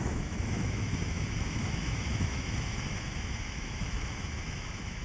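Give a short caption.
Wind rushing over the microphone of a camera on a paraglider in flight, a low rumbling buffet.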